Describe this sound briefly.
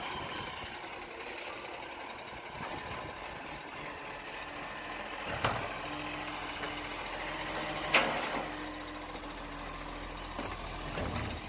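Iveco Acco side-loader garbage truck's diesel engine running as it pulls up and stops.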